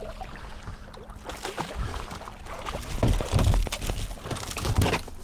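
Hooked king mackerel splashing at the water's surface beside a small fishing boat. In the second half come a series of knocks and thumps, the loudest near the end, as the fish is swung aboard onto the deck.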